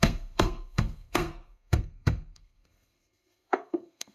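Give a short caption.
Claw hammer tapping a plastic UPVC window bead into its clip in the frame.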